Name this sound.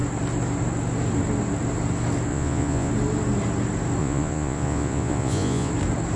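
background hum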